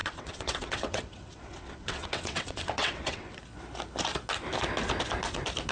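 A deck of tarot cards being shuffled overhand from hand to hand: a run of quick, irregular clicks and snaps of card edges, with two short lulls.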